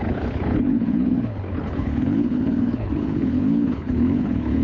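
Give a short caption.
Dirt bike engine revving hard in repeated bursts, its pitch climbing and falling again and again, with short dips between bursts.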